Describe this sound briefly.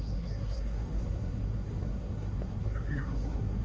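A bird calling.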